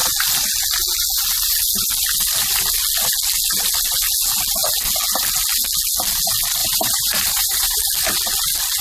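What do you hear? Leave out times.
Soft, irregular rustling and scraping of shredded cabbage being stirred with a spoon in a pot, over a steady hiss. The pot is not yet hot enough to sizzle.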